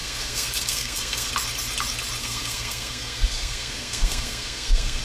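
Steady low electrical hum with a few faint ticks, then three dull thumps and a sharp click near the end: objects being handled and set down on the counter.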